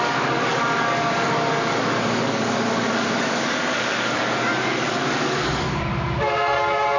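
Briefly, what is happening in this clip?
Diesel freight locomotives and their trains passing, a steady rush of wheel and engine noise.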